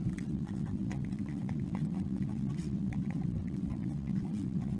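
Pen scratching on lined notebook paper as a short phrase is written by hand: faint, quick, irregular strokes over a low steady hum.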